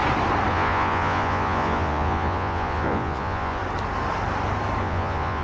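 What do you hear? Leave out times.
Vehicle engines and road traffic: a steady low engine hum under a continuous roadway rush.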